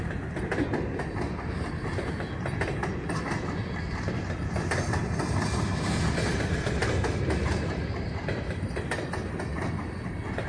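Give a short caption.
Railroad cars rolling past with a steady rumble and wheels clicking over rail joints.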